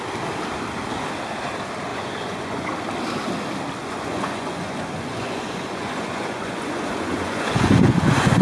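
A steady outdoor wash of wind and sea. About seven and a half seconds in, gusts of wind start buffeting the microphone in loud, irregular low rumbles.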